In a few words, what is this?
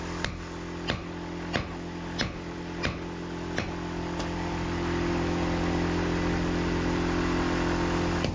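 hammer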